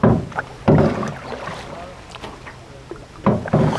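Aluminum canoe being paddled: sudden knocks of the paddle against the metal hull, ringing briefly. There are two knocks near the start and two more near the end.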